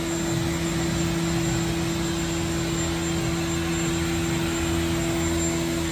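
Haas EC-1600 horizontal machining center's CAT 50 spindle running at a steady speed: a steady high whine and a lower hum over mechanical noise. It starts winding down, its pitch falling, right at the end.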